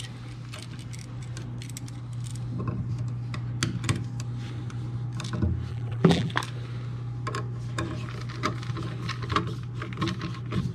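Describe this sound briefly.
Irregular small clicks and taps of hand tools on wire: lineman's pliers and a screwdriver working a bare copper ground wire onto a receptacle's screw.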